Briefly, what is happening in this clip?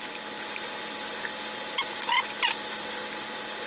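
Rubber squeaking and rubbing as a partly inflated inner tube is pushed into a mountain-bike tyre by hand.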